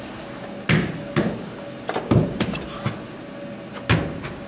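A handful of sharp knocks and taps at irregular intervals, about six in all, over a faint steady hum.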